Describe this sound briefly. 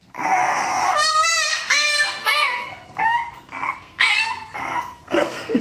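A dog barking, yipping and whining in a string of short calls that bend up and down in pitch.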